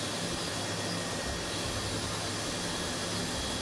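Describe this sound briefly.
CNC machining center milling hardened SKD61 die steel (43 HRC) with a small end mill at 8,000 rpm: a steady mechanical whine of several held tones over an even hiss.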